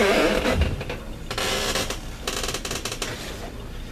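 A cigar being lit and puffed: two short bursts of hissing about a second apart, the second with a rapid crackle.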